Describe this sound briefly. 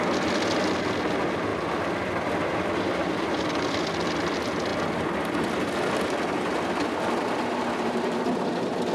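Rotating cloth brushes of a PDQ Tandem Surfline automatic car wash scrubbing against the car body and windows, with water spraying, heard from inside the car's cabin as a loud, steady wash of noise.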